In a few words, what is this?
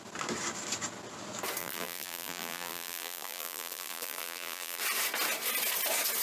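plastic jug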